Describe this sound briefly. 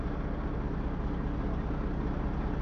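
Freightliner semi-truck's diesel engine idling steadily, heard up close by the open cab door.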